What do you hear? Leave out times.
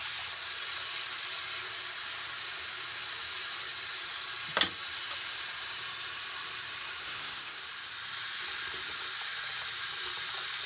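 Bathroom sink faucet running steadily, the stream splashing over makeup brushes and hands as they are rinsed and squeezed under it. Two brief knocks sound along the way.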